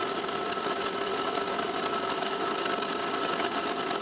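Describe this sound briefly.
CNC milling machine running a pocketing cut with a 5 mm slot drill: a steady hiss from its stepper motors, with several steady tones from the spindle and drive, starting abruptly and holding level.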